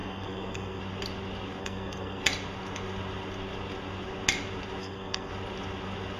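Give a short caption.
Light metal clicks and ticks, about seven spread unevenly, as steel spacers and shims are worked out from around the driveshaft in a Mercruiser Bravo 3 sterndrive lower-unit gear case. A steady low hum runs underneath.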